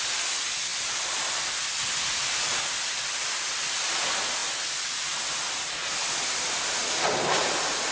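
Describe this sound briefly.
Pressure washer wand blasting a high-pressure water jet.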